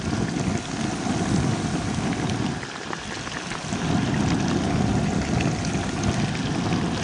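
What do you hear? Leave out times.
Cornmeal-coated white perch deep frying in hot grease, with a steady sizzling and bubbling of the oil. A low rumble comes and goes underneath.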